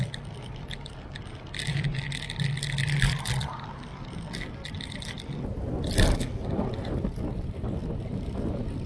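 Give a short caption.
Street sound of riding a bicycle through city traffic: wind buffeting the microphone in gusts, over short rattles and clicks from the bike.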